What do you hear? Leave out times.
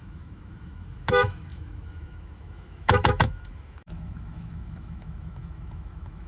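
Car horns of a series of different cars, among them a Lexus and Toyotas, pressed one after another. Most are short single beeps.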